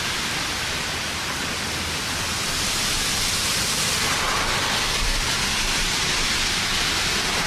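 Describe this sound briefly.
Steady rain with road traffic.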